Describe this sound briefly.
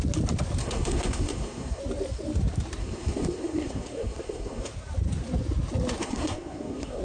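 A flock of domestic pigeons cooing in a low, wavering murmur, with scattered sharp clicks among the birds.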